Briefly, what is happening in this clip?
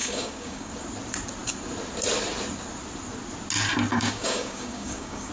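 Scattered small metallic clicks and taps as a screwdriver and fingers work the brass jets out of an aluminium four-stroke carburetor body.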